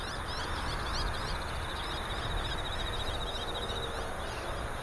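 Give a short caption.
Wild birds calling, with rapid high trills and a few short lower calls, over a steady outdoor background hiss and rumble.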